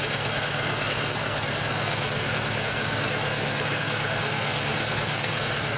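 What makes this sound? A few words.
diesel engine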